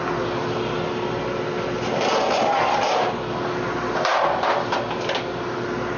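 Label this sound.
baking sheet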